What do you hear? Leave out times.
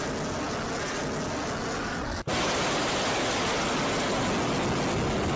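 Missile's rocket motor firing at launch and through its climb.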